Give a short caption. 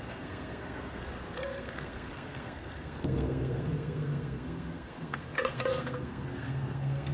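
Motorcycle engine running under way.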